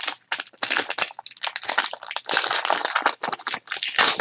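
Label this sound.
foil wrapper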